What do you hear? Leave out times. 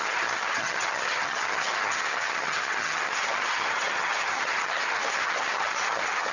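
Audience applauding in a long, steady round of clapping.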